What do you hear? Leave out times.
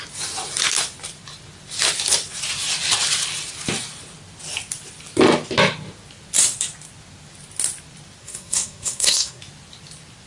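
Plastic piping bag crinkling and rustling in the hand as it is squeezed, in irregular crackles.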